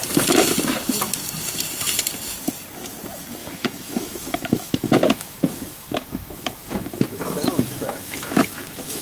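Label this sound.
buffalo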